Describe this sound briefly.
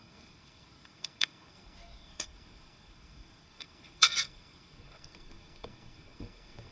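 Irregular metallic clicks and clinks of a hand ratchet and 13 mm socket working on the rear brake caliper bolts.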